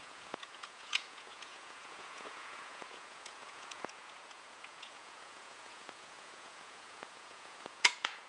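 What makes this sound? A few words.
crossbow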